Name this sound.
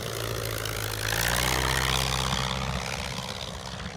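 propeller airplane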